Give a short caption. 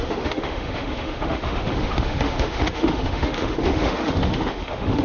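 Canyon Spectral AL 6.0 mountain bike riding a dusty, rocky trail: tyres rolling over loose gravel and stones with dense chain and frame rattle.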